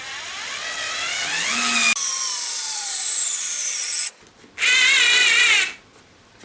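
Bosch IXO 6th-generation 3.6 V cordless screwdriver whining as it drives a 3-inch screw into wood without a pre-drilled hole. Its pitch first rises, then falls, then comes in two short wavering runs with a stop between them: the small motor struggling under the load. The footage runs at 5x speed, so the whine is high.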